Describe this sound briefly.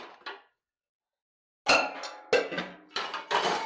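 Stainless steel pots, lids and vessels clanking against each other as they are handled in a wire dish rack.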